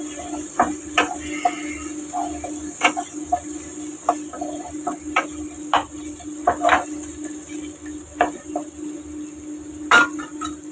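A spatula stirring and scraping prawns and fried onion-garlic-ginger paste in a non-stick kadai, with irregular knocks against the pan, the loudest about ten seconds in. Oil sizzles faintly underneath.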